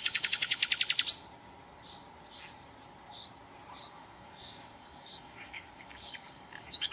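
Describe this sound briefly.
Common nightingale singing in separate phrases: loud, rapid rattling trills broken by pauses filled with soft, thin high notes.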